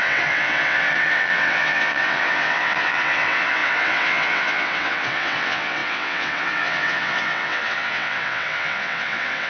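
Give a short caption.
DCC sound-fitted model diesel locomotives running on a layout.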